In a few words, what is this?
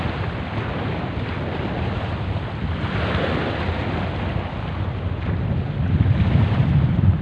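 waves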